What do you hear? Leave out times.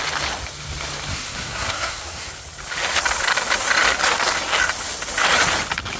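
Alpine skis scraping and carving over groomed, packed piste snow through a series of turns.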